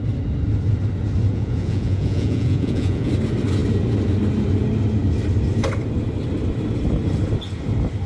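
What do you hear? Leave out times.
JR 205 series electric commuter train running close past, with a heavy rumble and wheels clicking over the rail joints.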